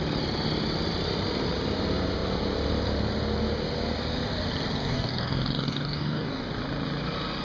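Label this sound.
moped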